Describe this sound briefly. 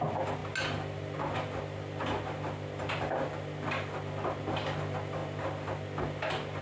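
Candy front-loading washing machine tumbling a wet load: a steady motor hum with irregular clicks and knocks from the load turning in the drum.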